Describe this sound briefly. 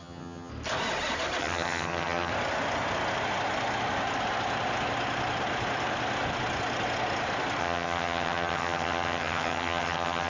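Detroit Diesel Series 60 14-litre diesel engine running, heard close up in the open engine bay; it has been rebuilt with its rods and pistons rebalanced and is described as one of the smoother-running 14 liters.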